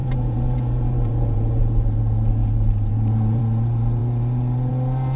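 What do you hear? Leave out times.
Acura RSX Type-S's K20 four-cylinder engine heard from inside the cabin under track driving.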